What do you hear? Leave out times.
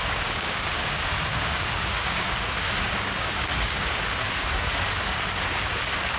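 Pond fountain spray falling back onto the water in a steady splashing hiss, with an uneven low rumble underneath.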